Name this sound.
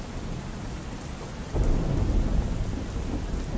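thunderstorm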